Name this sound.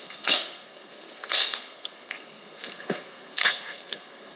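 axe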